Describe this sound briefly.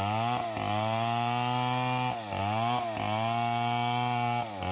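Stihl MS 070 two-stroke chainsaw running at full throttle while ripping lengthwise through a squared log.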